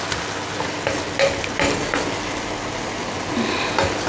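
Wooden spatula stirring vegetables in a wok over a faint sizzle, with a few sharp knocks against the pan between about one and two seconds in. A brief falling voice sound comes near the end.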